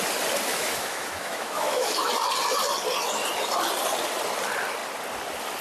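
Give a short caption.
Stream water running steadily, a continuous rushing trickle.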